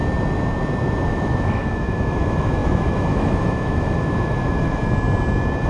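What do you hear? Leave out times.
Wind rushing over the microphone of a paraglider pilot in flight, swelling a couple of times. A thin, steady high tone with fainter higher tones sounds over it, wavering slightly in pitch and breaking off briefly a few times.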